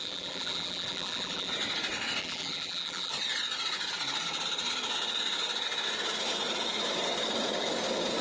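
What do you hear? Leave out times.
Small gas-fired live-steam garden railway locomotive on 32 mm gauge track running with a train of coaches: a steady hiss of steam and exhaust with the rattle of wheels on the rails.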